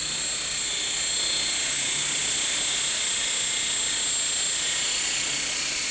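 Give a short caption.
Esky Belt CPX electric RC helicopter in flight: a steady high-pitched whine of its motor and drive with rotor noise, wavering slightly as it manoeuvres.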